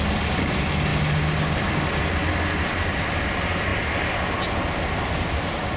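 Steady rumble of road traffic passing, with a few faint high chirps near the middle.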